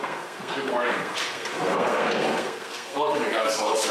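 A man speaking in short phrases, with a brief rustling noise between them about two seconds in.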